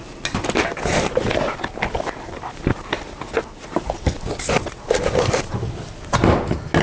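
Photography lighting gear being packed into a padded hard case: rustling of nylon bags and padding with scattered knocks of equipment being set down. The knocks grow louder and more frequent near the end.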